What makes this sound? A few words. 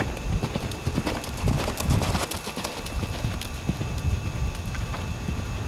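horse hooves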